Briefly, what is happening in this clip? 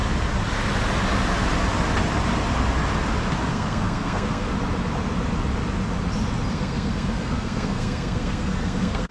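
Road traffic noise: a steady rumble of passing cars and other vehicles.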